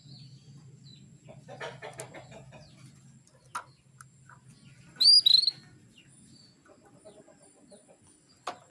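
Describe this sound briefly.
Female canary calling.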